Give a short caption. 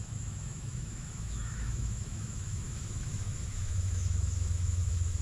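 Insects chirring in a steady high-pitched drone.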